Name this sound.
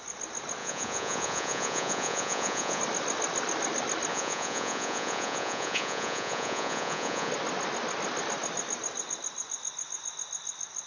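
cricket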